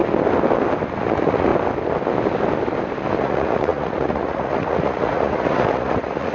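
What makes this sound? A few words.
wind noise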